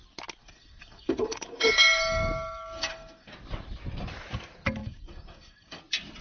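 A single bell-like metallic ring about one and a half seconds in, dying away over about a second, among scattered light knocks and scuffs.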